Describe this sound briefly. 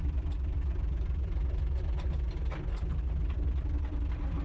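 Universal 445 DT tractor's four-cylinder diesel engine running steadily, heard from inside the cab.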